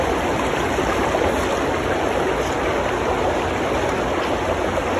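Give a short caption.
Shallow river water running over rocks: a steady, even rush.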